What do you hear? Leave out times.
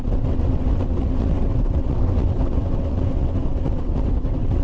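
Twin Mercury Racing 400R V10 outboard engines running at a steady speed under way, a constant drone with a steady low hum. Wind and water rush sound over it.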